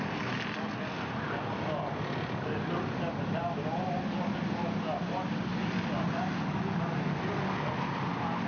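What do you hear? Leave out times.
A field of Pure Stock race cars running around a short oval, their engines blending into a steady drone, with people's voices over it.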